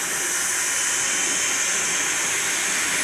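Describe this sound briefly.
Eurocopter BK117 C-2 helicopter's Turbomeca Arriel turboshaft engine starting.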